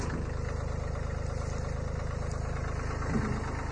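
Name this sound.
tractor engine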